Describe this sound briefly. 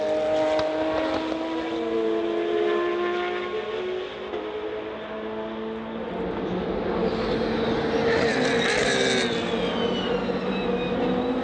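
Race cars passing at speed one after another, several engine notes overlapping and rising and falling as they go by and shift gear.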